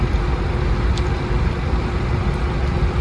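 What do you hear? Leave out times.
A steady low mechanical drone with a constant hum, as from an idling engine or running machinery. Faint, scattered small clicks of a cat licking and chewing soft canned tuna sit above it.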